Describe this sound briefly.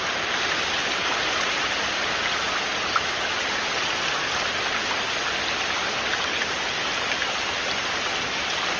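Waterfall cascade: water pouring over stepped rock terraces into a pool, a steady rushing hiss without breaks.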